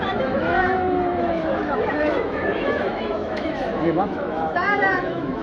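Indistinct chatter of many people talking at once, with overlapping voices throughout and no single speaker standing out.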